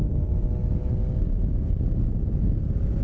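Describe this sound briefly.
Wind buffeting the microphone on a Yamaha MT motorcycle cruising at about 80–100 km/h, a steady low rush.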